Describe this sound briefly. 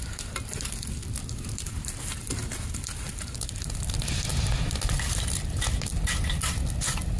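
Glowing campfire coals being scooped and dropped into a metal barbecue pan while the fire crackles.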